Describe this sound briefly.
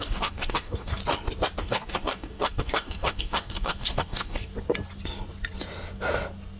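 Close-up eating of enoki mushrooms and noodles in spicy soup: wet chewing and mouth clicks throughout, with several longer slurps of noodles.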